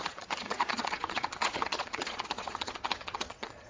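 A small audience clapping: a dense patter of hand claps that starts suddenly and dies away just before the end.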